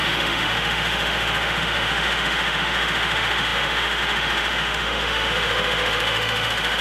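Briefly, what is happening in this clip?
Mahindra 1533 HST compact tractor's three-cylinder diesel engine starting.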